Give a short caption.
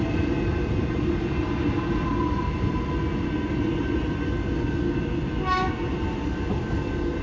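An electric suburban train rumbles across a level crossing while the crossing bells ring steadily.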